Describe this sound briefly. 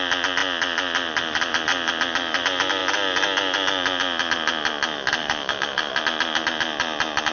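M.E. Heron 1 cc model diesel engine running fast with a rapid crackling exhaust beat.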